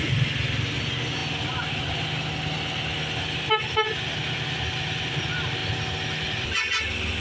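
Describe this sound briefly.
Steady running of road-paving machinery: the diesel engines of an asphalt paver and the dump truck tipping asphalt into its hopper.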